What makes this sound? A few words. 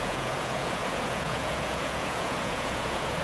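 stream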